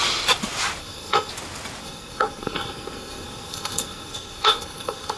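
Scattered light clicks and taps of parts being handled and fitted back under the intake manifold of a 1.8T engine, about eight in all at uneven intervals, the sharpest click a little before the end.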